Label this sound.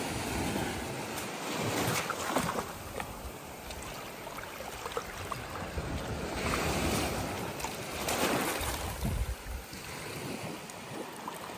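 waves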